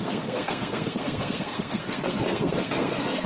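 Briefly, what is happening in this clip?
Vintage passenger coach running along the track at speed: a steady rumble and rattle of the car with irregular clicking of the wheels over the rail joints.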